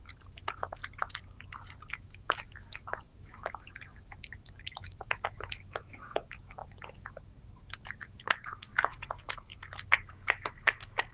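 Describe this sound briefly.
Two cats, a white calico-type and an orange tabby, chewing and biting soft pink food from a wooden board at close range.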